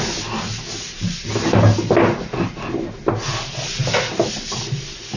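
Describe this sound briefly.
Electrical cables being handled and worked into a consumer unit: steady rustling and rubbing of cable sheathing against the plastic enclosure, with scattered small clicks and knocks.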